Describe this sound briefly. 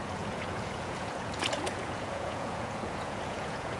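Creek water flowing steadily past a wading angler.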